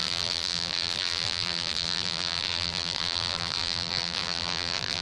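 Vegetation fire burning, crackling with irregular sharp pops over a steady high hiss.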